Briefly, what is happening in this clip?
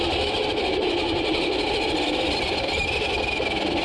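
The motor and gears of a GMADE Komodo GS01 electric RC crawler whining steadily as it drives, heard close up from a camera mounted on the truck.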